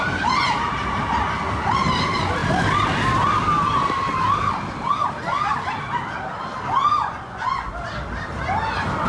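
Roller coaster train rumbling steadily along its track, with riders screaming and whooping over it in many short, overlapping rising-and-falling cries.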